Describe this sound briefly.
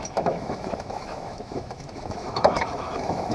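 Open cable-lift cage moving through a rock shaft: a steady hiss with scattered clicks and knocks.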